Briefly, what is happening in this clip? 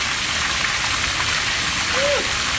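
Water jetting from the bottom outlets of full plastic rain tanks and splashing onto flooded grass: a steady rush and splash of draining water.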